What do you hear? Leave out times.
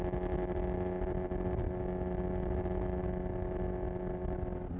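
Kawasaki Ninja 1000SX's inline-four engine pulling at highway speed, heard from the rider's seat: a steady, strong exhaust note whose pitch slowly climbs.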